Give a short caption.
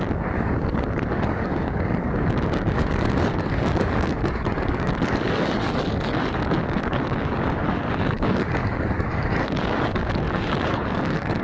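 Wind buffeting the microphone of a camera on a moving bicycle: a steady rushing rumble, with frequent small knocks and rattles as the bike rolls along the towpath.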